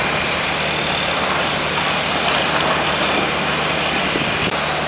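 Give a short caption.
Heavy construction machinery running steadily on a site where a raft foundation is being poured: a constant low engine hum under a broad rushing noise.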